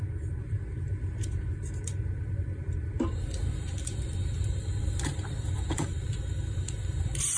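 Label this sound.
RC car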